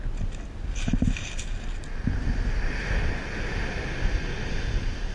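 Surf washing up a shingle beach, with wind on the microphone. A few clicks and one sharp thump come about a second in.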